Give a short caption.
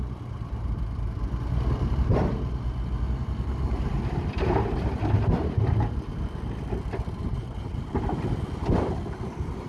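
Shacman dump truck's diesel engine running steadily while the tipper bed is raised and the load of dirt and rocks slides out, with a rushing clatter of falling rock and several sharp knocks.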